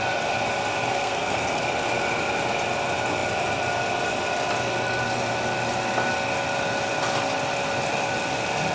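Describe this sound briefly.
Belt-driven dough sheeter running steadily, its motor and rollers giving a constant hum with several held tones.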